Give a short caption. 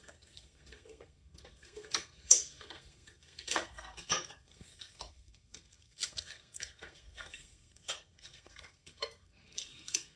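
Ribbon cables and plastic connectors being unplugged and pulled out of a Macintosh SE's metal chassis: scattered clicks, small knocks and rustling of cable.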